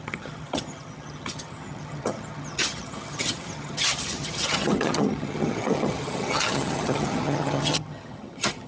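Street background noise with a vehicle going by, swelling through the middle and cutting off sharply about seven and a half seconds in, with scattered clicks and knocks as a shop door is handled and opened.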